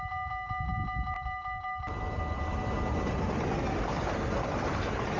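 Dutch level-crossing warning bell ringing rapidly. About one and a half seconds in, an electric passenger train passes through the crossing with a sudden, growing rush of wheel and rail noise, the bell still ringing underneath.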